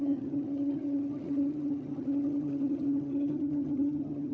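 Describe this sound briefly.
Boeing 777-200's engines running at taxi power, heard inside the economy cabin: a loud, steady drone with a constant low hum over a rushing noise.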